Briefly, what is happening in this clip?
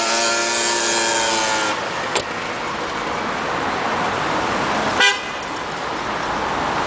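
Road traffic on a busy wet city avenue: a steady wash of car engines and tyre noise.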